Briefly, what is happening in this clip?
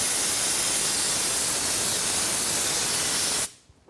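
Compressed-air siphon-cup spray gun spraying contact cement.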